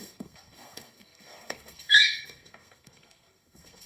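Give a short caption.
Young puppies giving short high-pitched yelps and whines.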